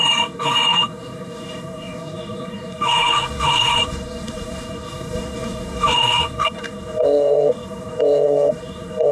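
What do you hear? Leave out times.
A phone ringing in a repeated double-ring pattern, three rings.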